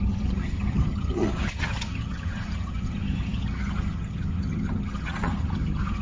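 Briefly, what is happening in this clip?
Water trickling and splashing out of a Siemens front-loading washing machine's opened drain-pump filter onto a tiled floor as the filter is worked loose. A steady low hum runs underneath, with a few sharp clicks from handling the filter.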